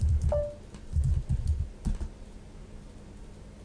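Computer keyboard typing: a quick run of keystrokes over the first two seconds as a terminal command is typed in.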